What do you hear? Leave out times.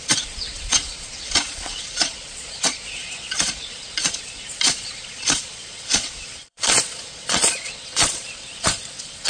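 A hoe chopping into weedy soil.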